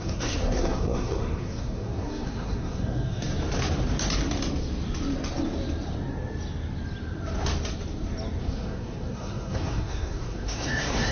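Domestic high-flyer pigeons flapping their wings as they are let out of their loft, in four short bursts of wingbeats, the loudest about three and a half seconds in.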